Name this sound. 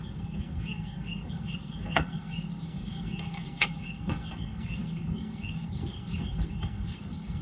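tools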